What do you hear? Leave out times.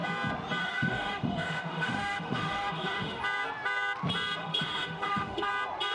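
Many car horns honking at once from a slow convoy of cars, long held blasts at several different pitches overlapping and starting and stopping throughout.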